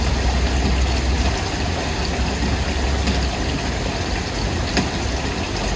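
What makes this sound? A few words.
rain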